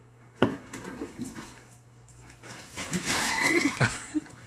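Paper fast-food bag rustling and crinkling as a dog noses into it for fries, with a sharp knock about half a second in. The crackling is loudest in the second half, with a short rising squeak mixed in.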